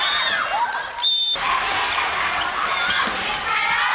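Young players shouting on an indoor futsal court, with short knocks of the ball, and one short, loud referee's whistle blast about a second in.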